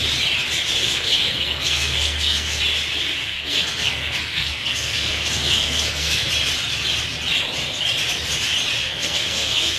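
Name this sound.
budgerigar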